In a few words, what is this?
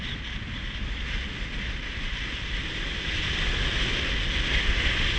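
snow sliding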